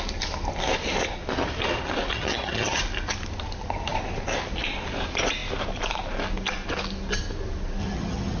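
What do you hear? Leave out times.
Close-up chewing of a crisp pastry: many sharp crunches and bites.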